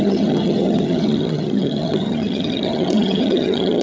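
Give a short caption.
Spring outdoor chorus, heard as frogs.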